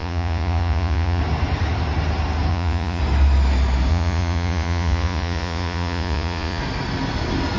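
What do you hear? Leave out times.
A train rolling past. A low rumble comes first.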